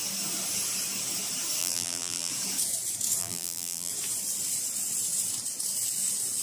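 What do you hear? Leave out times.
MIG welding on steel Jeep body panels: a steady hiss and crackle with a low hum underneath.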